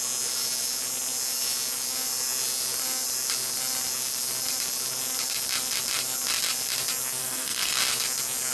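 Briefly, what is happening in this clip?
AC TIG welding arc on an aluminium tube.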